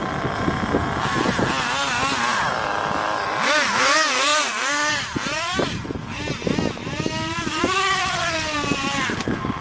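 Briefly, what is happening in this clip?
A 1/10-scale HPI RC car driven at full throttle, its engine note rising and falling over and over as it accelerates, backs off and passes by.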